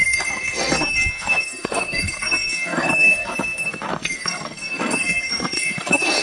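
A small bell jingling and ringing steadily as a person walks, with footsteps about once a second.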